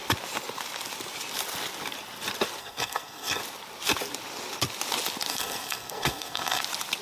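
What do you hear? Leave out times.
Irregular rustling and crackling with many sharp snaps, as wild mushrooms are picked and pulled from the ground among dry plant litter.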